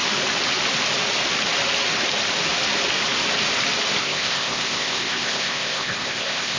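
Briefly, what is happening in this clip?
Steady, loud rush of falling water, unchanging throughout.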